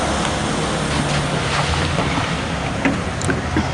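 Steady low rumble of background noise with wind on the microphone, and a few faint clicks in the last second.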